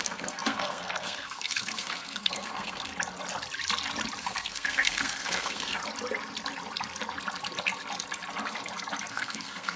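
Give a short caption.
Water running steadily in a bathroom.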